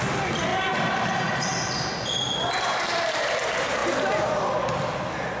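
Basketball bouncing on a hardwood gym floor, with short high-pitched sneaker squeaks about one and a half seconds in and players' voices calling out across a large gym.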